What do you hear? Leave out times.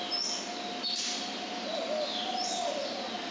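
Birdsong ambience: quick high chirps and a lower call.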